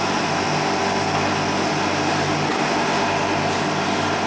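Steady hum and hiss of a running cooling appliance, even in level throughout, with no knocks or other distinct events.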